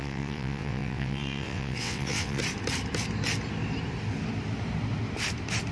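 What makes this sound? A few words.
spray bottle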